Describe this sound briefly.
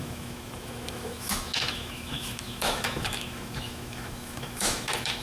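Carving knife slicing chips off a wooden blank: about a dozen sharp, irregular cuts and snaps.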